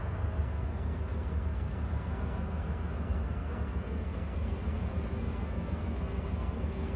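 Forchbahn S18 light-rail train running along its track, heard from the driver's cab: a steady low rumble of wheels on rail and running gear, with a faint hum over it.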